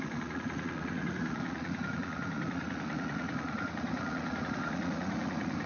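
Quad ATV engine running steadily at low revs, slowly growing louder.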